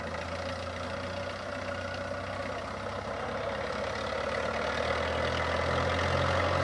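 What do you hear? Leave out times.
Tractor engines running.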